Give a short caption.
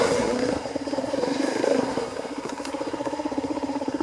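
Dirt bike engine running as it is ridden, its revs rising and falling with the throttle.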